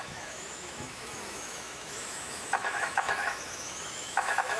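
Radio-controlled late model race cars running laps on a dirt oval, their motors giving a high whine that rises and falls as they pass. Two pairs of short buzzing squeals, about three seconds in and near the end, are the loudest sounds.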